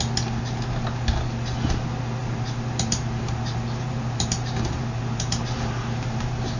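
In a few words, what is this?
computer mouse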